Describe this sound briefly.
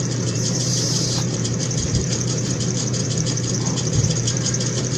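A steady low mechanical hum, like a motor running.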